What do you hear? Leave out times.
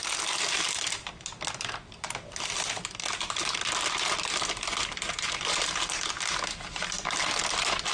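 Thin clear plastic wrap and bag crinkling as they are pulled off the appliance and bunched up by hand. The crinkling comes in several bursts.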